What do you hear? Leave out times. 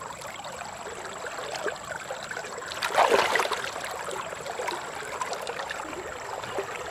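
Shallow river running steadily, with a few short, louder splashes of water spread through the stretch.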